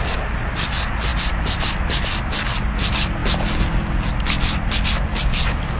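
Small brush scrubbing soil off a dug-up brass object, in quick repeated strokes, several a second.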